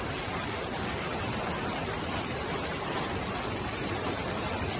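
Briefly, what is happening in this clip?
Steady, even rushing of water from a hailstorm and flash flood, with no separate hail strikes standing out.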